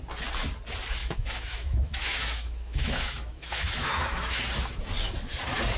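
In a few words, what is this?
broom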